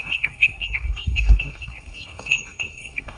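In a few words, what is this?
bird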